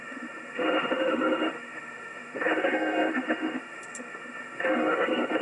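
Pulsing interference noise on the 15-meter band through a shortwave receiver in upper sideband: a buzzy burst about a second long comes three times, roughly every two seconds, with receiver hiss between. The owner wonders whether it is electrical interference.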